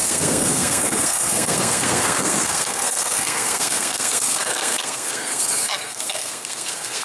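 A vehicle drives past a moving bicycle, with wind rushing on the microphone, for the first three seconds or so. After that comes a quieter hiss of riding, with light rattles and clicks from the bike.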